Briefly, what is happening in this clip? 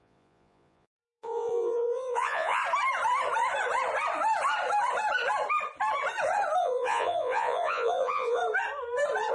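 Several Samoyeds howling together in overlapping, wavering howls.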